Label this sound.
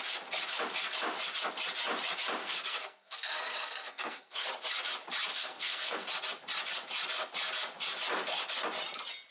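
hacksaw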